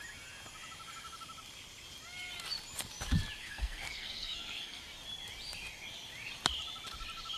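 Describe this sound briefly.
Many small birds chirping and calling over a steady background hiss, with a few dull thumps of hands pressing and patting wet earth.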